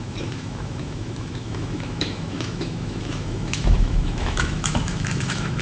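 Close-miked chewing with small wet mouth clicks. About four seconds in comes a thump, then crackling as a deep-fried bhatura is torn apart by hand.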